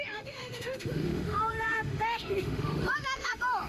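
Low engine rumble of vehicles in street traffic, stronger from about a second in, under voices calling out.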